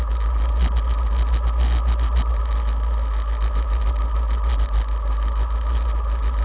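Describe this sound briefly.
Motorcycle engine idling steadily, with a strong low rumble, while the bike stands still.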